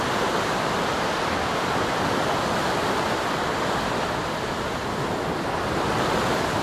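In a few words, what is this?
ocean waves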